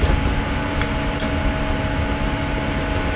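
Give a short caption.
A man laughing almost silently, with faint breaths.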